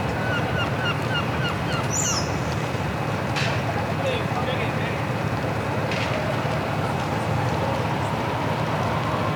Recorded with a Zoom H6 in MS recording mode.